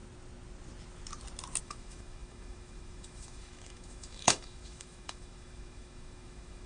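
Small plastic glitter tubes being handled, opened and poured: a few light clicks about one and a half seconds in and one sharp plastic click about four and a half seconds in.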